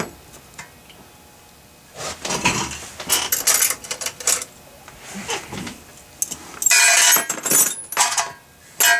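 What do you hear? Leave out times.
Metal hand tools clinking and clattering against the metal of a Tecumseh small engine and a stainless steel drip pan, in several irregular bursts with quiet gaps between.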